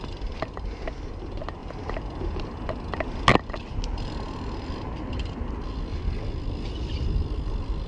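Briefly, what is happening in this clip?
BMX bike rolling over brick paving: a steady low rumble of tyres and rushing air, broken by sharp knocks and clatters of hops and landings.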